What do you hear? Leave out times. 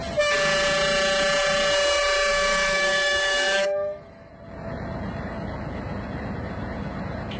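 Diesel locomotive running.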